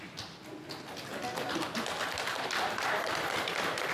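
Many children's footsteps and shuffling as a group walks off together, a quick patter of taps over a rising murmur of rustling and low voices.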